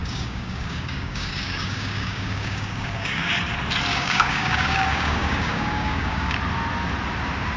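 Passing cars on a wet road: steady tyre hiss and engine rumble, with a faint rising whine in the middle and wind on the microphone. A short click about halfway through.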